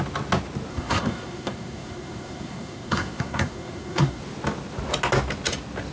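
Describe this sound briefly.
Plastic snap-clips of a laptop's base panel clicking and popping as the panel is worked loose along its edges by hand and with a plastic pry tool. Scattered sharp clicks come at irregular intervals.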